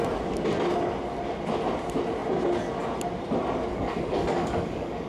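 JR East E131-1000 series electric train running along the track, its wheels clacking over rail joints in paired beats about every two seconds over a steady rumble.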